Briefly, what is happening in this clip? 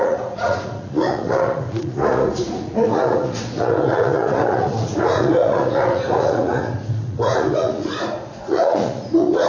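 Dogs barking and yipping in a shelter kennel.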